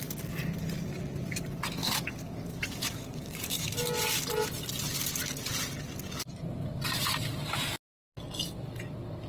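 A man eating a burger: bites and chewing, with the paper wrapper rustling and crinkling in his hands, over a steady low hum in the car cabin.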